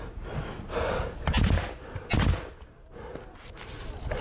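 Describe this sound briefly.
Close automatic rifle gunfire in a trench firefight.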